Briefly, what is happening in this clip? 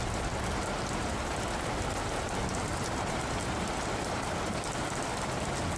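Steady rain falling: an even hiss dotted with many small drop ticks.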